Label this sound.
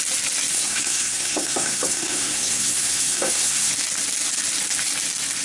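frying onions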